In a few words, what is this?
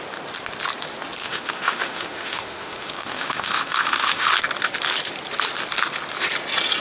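foil wrapper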